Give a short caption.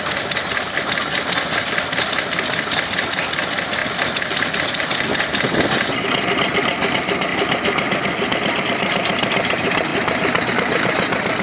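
Several small vintage stationary engines running together, a fast, steady beat of firing strokes from more than one engine at once.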